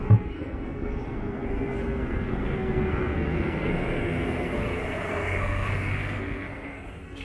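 City street traffic: a vehicle passes on the wet road, its tyre hiss and engine noise swelling and then fading away after about seven seconds. A single sharp knock sounds just after the start.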